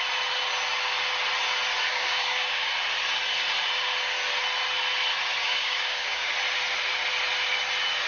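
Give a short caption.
Jinri Style 2 Go hot air styling brush running steadily, its fan blowing hot air with a faint steady whine over the rush of air as it is worked through short hair.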